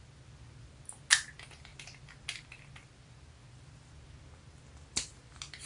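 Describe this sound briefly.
Glass nail polish bottles and their plastic screw caps being handled.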